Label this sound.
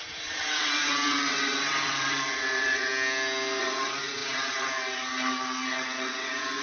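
angle grinder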